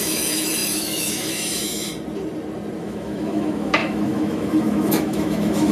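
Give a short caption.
Steady hum of a workshop metal press's motor.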